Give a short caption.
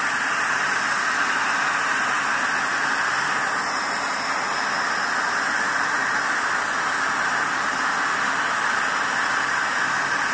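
A steady, even hiss of background noise with no rhythm, clicks or stitching.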